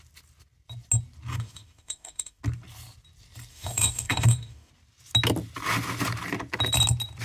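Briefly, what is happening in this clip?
Hard paradichlorobenzene mothball tablets clattering and clinking against each other as gloved hands scoop and sift them.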